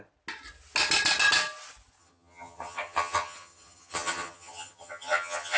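Metal spoon clinking and scraping against an aluminium pot of chicken and herbs being stirred, with a quick run of loud clinks about a second in. Plastic bags crinkle as herbs are handled, loudest near the end.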